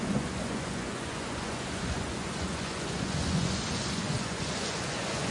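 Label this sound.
rumbling noise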